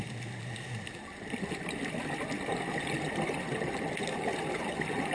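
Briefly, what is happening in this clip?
Muffled underwater noise through a diving camera's housing: a steady rushing, gurgling hiss.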